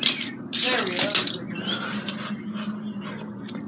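A few sharp clicks and taps, the loudest about a second in, over a low steady hum, with a brief faint voice about half a second in.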